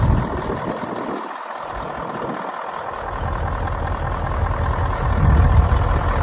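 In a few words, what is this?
bus engine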